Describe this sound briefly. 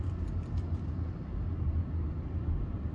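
Low, steady rumble of a car's engine and tyres heard from inside the cabin as it drives slowly.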